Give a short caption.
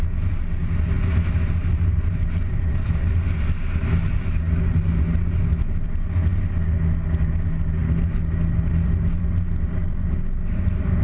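Car engine running at a steady pitch while the car drives along, with a steady haze of road noise.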